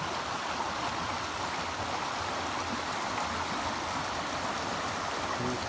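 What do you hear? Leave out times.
Shallow creek water rushing steadily over rocks and flat shale in an even wash.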